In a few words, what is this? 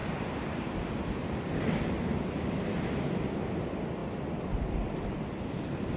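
ocean waves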